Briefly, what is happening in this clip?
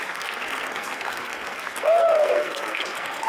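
Audience applauding steadily.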